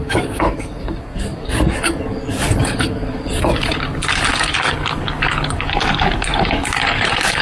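Kitchen knife slicing garlic cloves on a wooden cutting board: irregular taps of the blade on the board, growing quicker and busier about halfway through.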